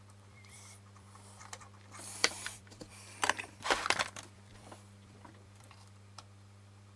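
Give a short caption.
Scattered small clicks and taps of hands and a soldering iron working on a circuit board, over a low steady hum.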